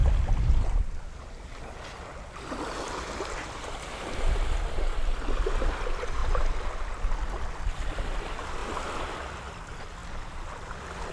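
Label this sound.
ocean waves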